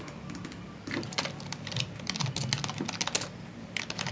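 Typing on a computer keyboard: a quick run of key clicks starting about a second in, then a few more near the end.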